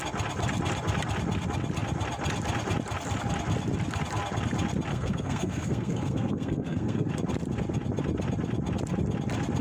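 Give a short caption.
Small fishing boat's engine running steadily at idle or low speed, a dense, even engine noise with a faint steady whine above it.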